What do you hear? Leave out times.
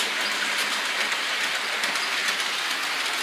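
Model trains running on the layout's track: a steady rolling whir with light, scattered clicks of wheels over the rails.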